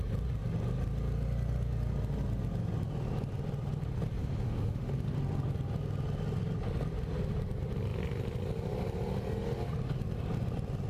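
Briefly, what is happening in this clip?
Motorcycle engine running steadily at low road speed, with the engines of other motorcycles in the column rising and falling in pitch around it.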